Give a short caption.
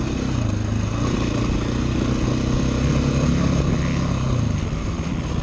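Off-road enduro motorcycle engine running hard, its pitch rising and falling as the throttle is opened and closed over the course.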